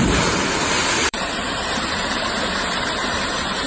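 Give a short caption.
Waterfall plunging into a rock pool: a steady rush of falling water.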